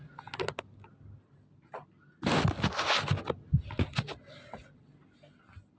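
Handling noise from a phone being moved about in the hand: rustling and rubbing against the microphone with scattered clicks, loudest in a noisy stretch near the middle.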